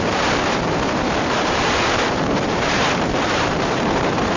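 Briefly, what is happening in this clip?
Steady wind rush over the onboard microphone of an FPV model plane gliding with its motor throttled back: a dense, even noise with no motor tone heard.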